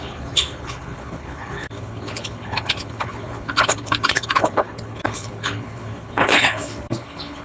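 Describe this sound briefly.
Brass flare-nut fitting being threaded on and tightened with a small metal wrench.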